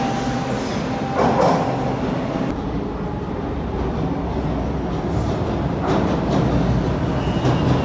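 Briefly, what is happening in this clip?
TTC T1 subway train pulling into the station and slowing to a stop: a steady rumble of steel wheels on rail.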